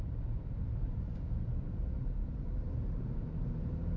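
A car driving on the road: a steady, loud rumble of engine and tyre noise with no change in pace.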